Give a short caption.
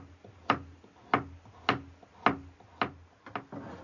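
Chef's knife slicing a carrot on a wooden cutting board.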